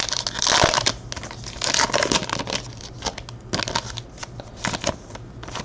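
Baseball cards and their packaging handled by hand: a run of short crinkling and rustling noises, the loudest just under a second in, with further ones about every second after.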